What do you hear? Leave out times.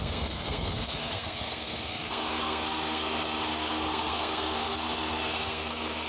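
Table saw with a sanding disc, its motor running steadily while a brake pad's friction material is ground down against the disc to thin the pad.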